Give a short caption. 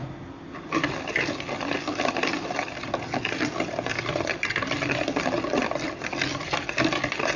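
Wire balloon whisk beating eggs and oil in a glass bowl.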